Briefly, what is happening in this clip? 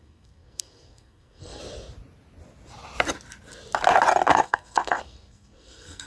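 Cardboard box and paper insert being handled.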